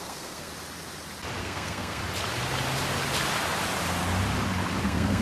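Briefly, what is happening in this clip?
Off-road 4x4 driving on a dirt trail.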